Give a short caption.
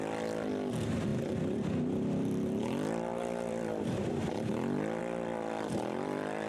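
Quad ATV engine under hard throttle in a mud pit.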